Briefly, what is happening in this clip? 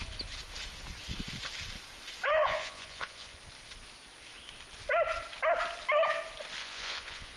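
Beagles giving tongue as they trail with noses down.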